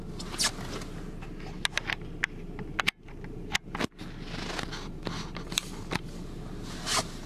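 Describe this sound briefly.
Steady rumble of a car on the move, heard from inside the cabin.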